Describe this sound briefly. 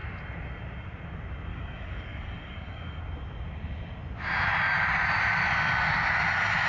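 Twin turbofan engines of a Pilatus PC-24 business jet whining at taxi power.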